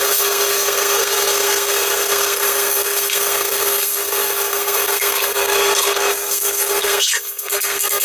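Steady cooking hiss from a steel wok over a gas burner, with a constant hum underneath. Tongs click and scrape against the wok a few times, the loudest clank about seven seconds in.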